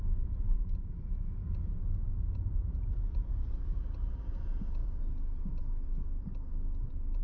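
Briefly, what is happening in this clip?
Car cabin noise on the move: a steady low rumble of engine and tyres on the road.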